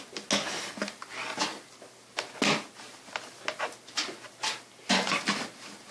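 Clicks and knocks of a Gigabyte M6900 gaming mouse being handled, lifted and set back down on a desk, the loudest a single sharp knock about two and a half seconds in, with a short scraping stretch around five seconds in.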